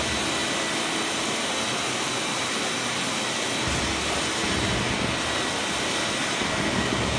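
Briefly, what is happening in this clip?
Zelmer Wodnik 619.5 water-filter vacuum cleaner running steadily in carpet-washing mode, a steady rush of suction with a high motor whine, as its washing nozzle is drawn over a carpet. A few brief low knocks sound over it.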